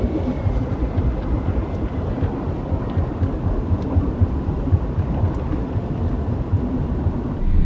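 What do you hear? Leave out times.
Car cabin noise while driving.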